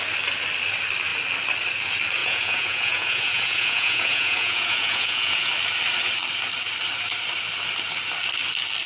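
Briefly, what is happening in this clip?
Chopped onion, tomato and garlic sizzling in hot oil in an aluminium kadai, with a steel spoon stirring and scraping the pan.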